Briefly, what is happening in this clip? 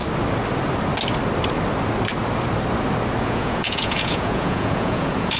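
Mountriver Click Cot folding camp cot being set up: its legs and brackets snapping into place with about nine sharp clicks.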